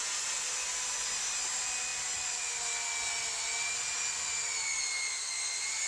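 HSK handheld plastic extruder running, its drill-type drive motor turning the screw as HDPE welding rod feeds in; a steady high-pitched power-tool whine.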